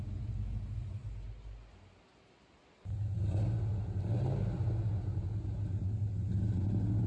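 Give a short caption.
1977 GMC Sierra's freshly rebuilt engine running as the cab-and-chassis truck drives, the revs swelling now and then.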